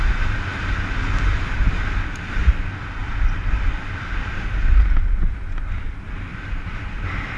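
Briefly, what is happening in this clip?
Wind buffeting a helmet-mounted camera's microphone at speed, over the rolling rumble of a downhill mountain bike's tyres on a dry, rocky dirt track.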